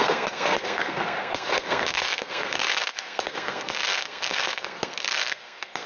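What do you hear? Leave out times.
WECO Dynasty firework battery firing: a rapid, continuous run of sharp launch and burst bangs.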